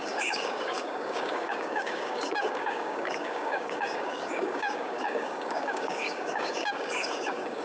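A flock of red-crested pochards calling: many short calls, several a second and overlapping, with a few louder ones standing out, over a steady hiss.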